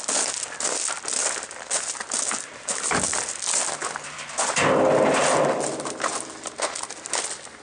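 Black steel oil drum being rolled on its rim and walked across gravel, with steady crunching and scraping. About four and a half seconds in comes the loudest sound, a ringing clang as the drum is set down among the others, and a shorter ring follows near the end.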